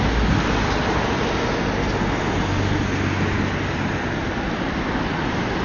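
Steady outdoor engine noise, with a low, steady engine drone that comes in about halfway through.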